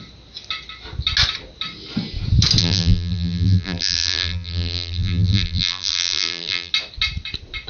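Socket ratchet clicking in quick runs as it is worked back and forth on adapter-plate bolts, starting about a second in, with low knocks mixed in.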